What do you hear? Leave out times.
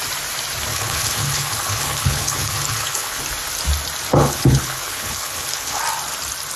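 Flour-coated chicken pieces deep-frying in hot oil: a steady sizzle.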